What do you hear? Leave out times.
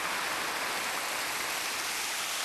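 Fountain jets spraying and splashing down into the pool, a steady even noise of falling water.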